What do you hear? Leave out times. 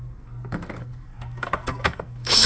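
Cordless drill/driver with a 10 mm socket spinning off the three nuts that hold a mower engine's recoil starter cover.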